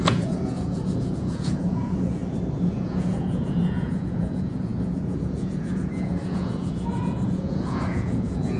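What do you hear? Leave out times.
Crayon rubbed back and forth over paper, a faint scratchy colouring sound, over a steady low hum.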